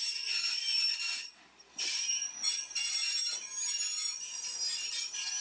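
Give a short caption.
Passenger coaches of a steam-hauled train rolling slowly into a station, their steel wheels squealing in several steady high-pitched tones as the train brakes to a stop.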